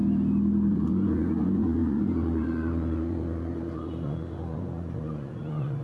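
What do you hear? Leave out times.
Car engines running at low speed close by as cars crawl past.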